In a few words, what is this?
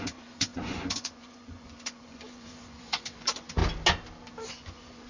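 water pouring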